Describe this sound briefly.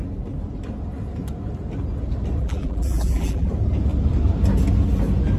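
Approaching freight train's EMD GP38-2 diesel locomotives, 16-cylinder two-stroke engines, making a low rumble that grows steadily louder as the train nears.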